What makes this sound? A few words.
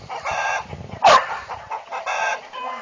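animal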